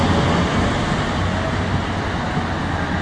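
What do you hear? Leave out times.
A low-floor electric tram passing at street level.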